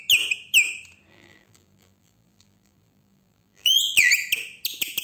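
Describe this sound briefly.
A salafanka, a strip of plastic bag stretched taut between the hands and blown at the lips, squealing short bird-like chirps, each a sharp high squeak that drops in pitch. Three chirps come first.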